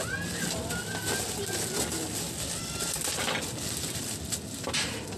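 Plastic bubble-wrap mailer crinkling and rustling in a few short bursts as it is handled and cut open with scissors, with birds chirping faintly in the background.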